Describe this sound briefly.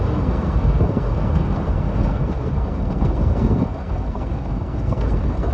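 Safari vehicle driving across rough grassland: a steady low engine and road rumble with wind buffeting the microphone.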